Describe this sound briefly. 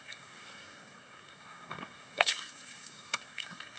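Canoe paddle strokes in calm lake water: short splashes and drips as the wooden blade dips and pulls.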